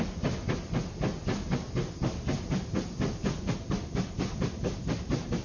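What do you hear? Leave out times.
Steam locomotive running along the line, heard close alongside the engine: a fast, even rhythm of exhaust beats over a constant hiss of steam.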